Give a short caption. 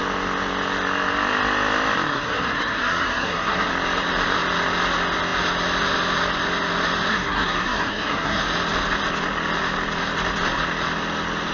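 Dirt bike engine running steadily under way over a steady rushing noise.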